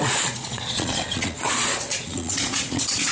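English bulldog making noisy, irregular snuffling and grunting breaths while it paces about, excited by its food.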